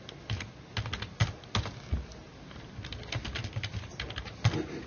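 Typing on a computer keyboard: irregular runs of key clicks.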